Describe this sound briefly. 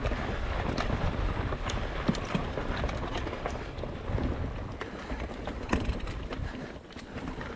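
Mountain bike riding down a dirt forest trail: tyres rolling over the ground, wind buffeting the microphone, and frequent knocks and rattles as the bike goes over bumps and roots.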